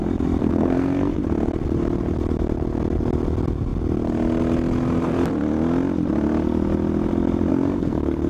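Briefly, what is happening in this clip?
Motorcycle engine held at a steady throttle through a long wheelie.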